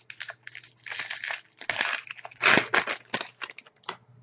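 Hand-handled 2008-09 Upper Deck SPx hockey trading cards being sorted: a run of crinkling, rustling handling noise, loudest around two to three seconds in.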